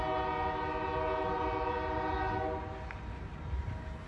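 Union Pacific diesel locomotive's air horn sounding a long chord of several notes for nearly three seconds, then a fresh blast starting near the end, over the low rumble of the train.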